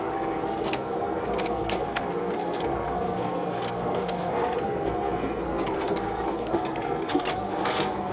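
Off-road 4x4 engine running at low speed, heard from inside the cab, with frequent sharp clicks and knocks of the body rattling as it bumps along a rough dirt track.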